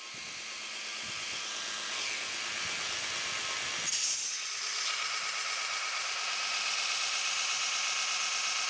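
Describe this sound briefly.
Homemade belt grinder running, its abrasive belt grinding a steel cleaver blank held flat on the platen. A steady grinding hiss that breaks off briefly a few times.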